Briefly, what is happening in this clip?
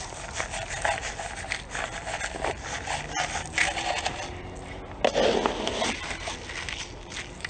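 Rock salt crunching and crackling on a concrete sidewalk under walking boots, a dense run of small irregular clicks.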